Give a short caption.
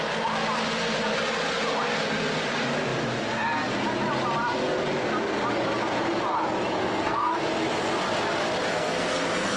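Several dirt-track race cars, stock cars and modifieds, racing past together, their engines rising and falling in pitch as they rev through the turns.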